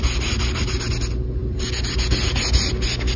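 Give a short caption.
A metal mechanical pencil's lead scratching and rubbing on paper in continuous shading strokes, laid down with the side of the lead. The strokes stop briefly a few times, and there are a few light clicks.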